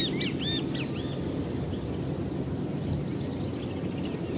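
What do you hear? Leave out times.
Steady low outdoor rumble with birds calling over it.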